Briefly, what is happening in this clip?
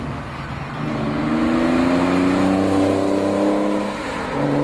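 Porsche 911 Carrera 4S's 3.6-litre flat-six with a free-flow B&B stainless exhaust accelerating along the road.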